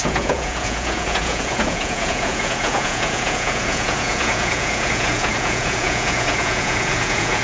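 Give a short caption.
Diesel engine of a parked road-train prime mover idling steadily.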